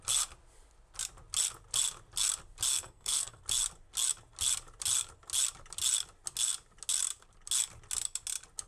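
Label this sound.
ratchet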